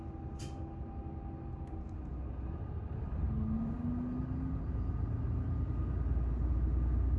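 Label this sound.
diesel train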